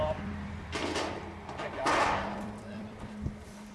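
Scrap metal clattering and scraping as pieces are handled on a scrap pile, in two noisy bursts about one and two seconds in, the second longer and louder. A steady low hum runs underneath.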